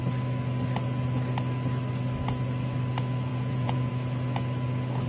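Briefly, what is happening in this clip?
Computer keyboard keys tapped: scattered single keystrokes.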